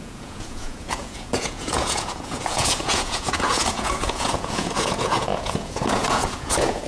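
A porcelain mug knocks down onto a table with a short ring, then paper and cardboard packaging is handled, with crisp crinkling and scattered clicks and taps.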